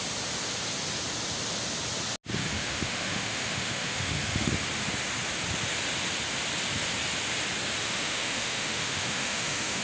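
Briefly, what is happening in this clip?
Tamaraw Falls swollen after a typhoon: a loud, steady rush of falling water.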